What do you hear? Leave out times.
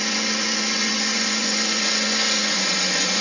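Pro Farm pulling tractor's turbocharged diesel engine running hard under load as it drags a weight-transfer sled.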